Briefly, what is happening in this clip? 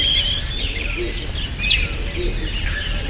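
Fruit bats squeaking and chirping as they crowd together and feed: a continual scatter of short, high-pitched squeaks with a few sharper clicks among them.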